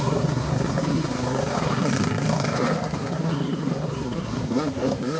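Stand-up freestyle jet ski's engine running hard and revving up and down as the rider throttles through turns, with water spraying and hissing.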